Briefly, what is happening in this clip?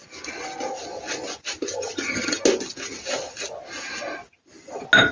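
Parker Variant adjustable safety razor with a stainless Elios blade scraping through lathered stubble in short strokes, a fine crackly rasp.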